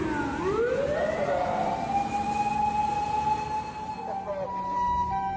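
Japanese fire-engine wail siren gliding down in pitch, then winding back up and holding a high steady note. Near the end a two-tone siren starts, alternating between a higher and a lower note in the hi-lo pattern of a Japanese ambulance.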